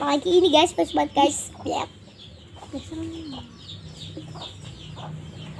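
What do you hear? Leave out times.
Chickens clucking.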